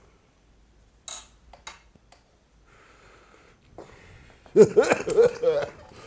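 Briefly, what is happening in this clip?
A man coughing hard after inhaling cannabis smoke.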